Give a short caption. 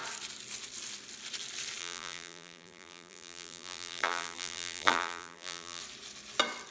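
Plastic-gloved hand rubbing chili seasoning paste into napa cabbage leaves: a wet squishing and crinkling of the plastic glove, stopping briefly now and then.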